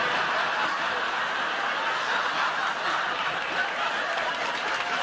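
Sustained laughter from a studio audience, with a man chuckling as he breaks up mid-take.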